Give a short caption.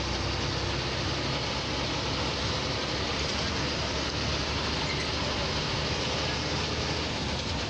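Cabin noise of a State Transport bus on the move: its engine running steadily under the road and body noise.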